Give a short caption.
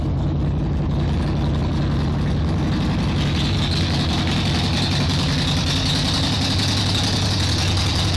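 2012 Harley-Davidson Seventy-Two Sportster's 1200 cc air-cooled V-twin idling through Cycle Shack slip-on mufflers, very loud and close to the recording's limit.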